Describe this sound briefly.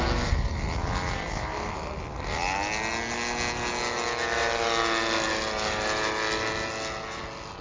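Precedent Stampe radio-controlled model biplane's engine and propeller droning through fly-by passes, the pitch swooping up and down as it approaches and passes.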